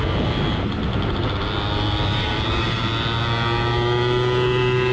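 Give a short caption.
Honda Dio two-stroke scooter engine running under way, with wind rushing over the microphone.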